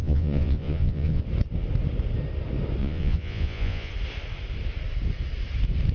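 Strong wind buffeting the microphone of a helmet-mounted camera: a loud, low rumble that rises and falls with the gusts.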